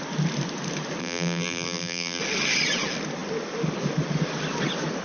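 Spinning reel's drag clicking and buzzing as a hooked fish pulls line off against it, a run of scattered clicks becoming a continuous high buzz for about a second and a half in the middle.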